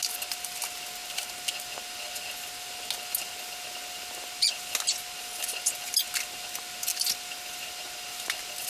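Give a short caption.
Books being handled and sorted into stacks: scattered light clicks, taps and rustles of covers and pages.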